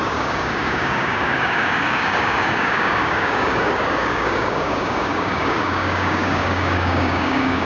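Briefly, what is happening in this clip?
Boeing 737-500 jet on final approach, its CFM56 turbofan engines making a steady rushing noise.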